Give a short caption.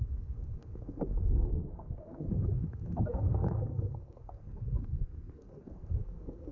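Muffled underwater rumbling and gurgling of moving seawater, heard through a submerged GoPro 5's microphone, rising and falling in uneven surges.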